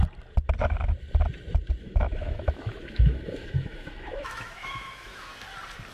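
Swimmers' strokes heard through an underwater action camera: muffled thumps, knocks and bubbling. About four and a half seconds in, the camera comes up through the surface and the sound opens into steady splashing water.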